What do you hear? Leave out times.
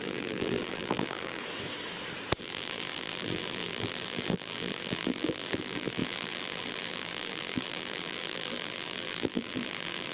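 Water running and splashing steadily into a koi pond.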